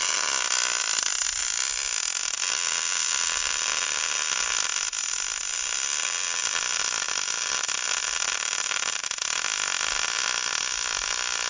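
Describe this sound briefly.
Angle grinder running on metal without a break: a steady high whine over a grinding hiss.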